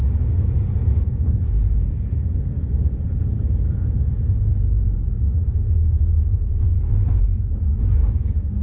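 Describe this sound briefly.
Scania R440 truck's straight-six diesel engine running at low speed under way, heard inside the cab as a steady low rumble mixed with road noise.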